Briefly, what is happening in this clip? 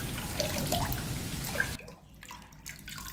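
Thunderstorm sounds: a low rumble of thunder dying away, with scattered drips of rain.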